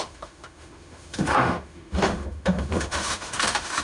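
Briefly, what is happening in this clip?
Makeup items being picked through in an open vanity drawer.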